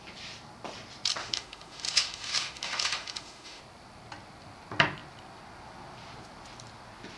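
Kitchen handling noises: a run of light rustles and clicks, then a single sharp knock about five seconds in as a cake is set down on a round metal wire rack.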